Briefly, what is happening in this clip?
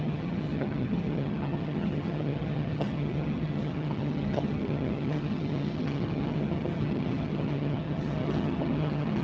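Steady low rumble of indoor room noise.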